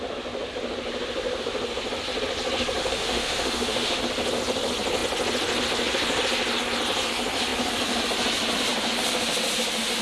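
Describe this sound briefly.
A Double Fairlie narrow-gauge steam locomotive running with a train.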